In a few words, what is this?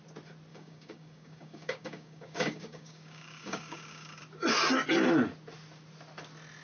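cough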